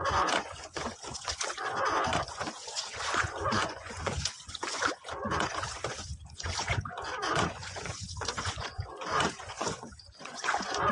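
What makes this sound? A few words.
water splashing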